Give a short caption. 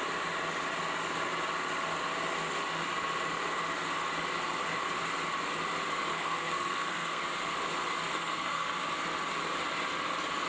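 Automatic wood-turning copy lathe running: a steady machine drone with a constant whine in it.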